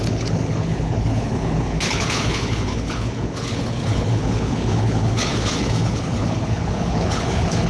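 Steady low hum of running rooftop HVAC package units, with a few short scrapes and clatters as a sheet-metal access panel is taken off a Carrier package unit.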